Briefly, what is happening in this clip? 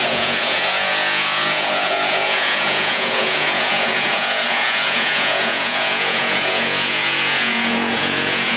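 Corded reciprocating saw cutting through the tub wall, its motor and blade running steadily with the pitch shifting now and then. A shop vacuum runs alongside it, pulling the dust off at the blade.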